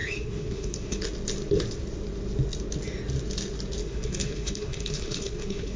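Hands smoothing and pressing a plastic-covered diamond painting canvas flat on a desk: faint rustles and light taps over a steady low hum, with one sharper knock about one and a half seconds in.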